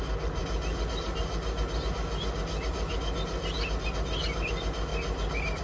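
Guinea fowl keets giving short, high peeps here and there, more often in the second half, over a steady low hum.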